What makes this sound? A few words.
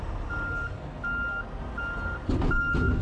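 reversing alarm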